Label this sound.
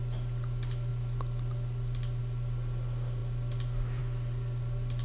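computer mouse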